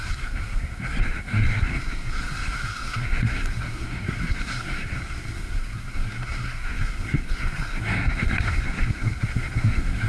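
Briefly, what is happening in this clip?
Skis sliding and scraping over hard, wind-ridged snow crust.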